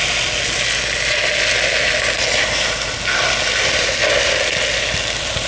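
Chaffle batter of egg and cheese sizzling steadily on the hot plates of an electric waffle maker as it is poured and spread in.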